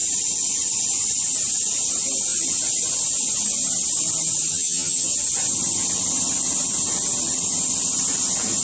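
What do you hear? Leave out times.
Hot-press flex cable bonding machine hissing steadily and loudly while it presses a touch flex cable onto a phone screen.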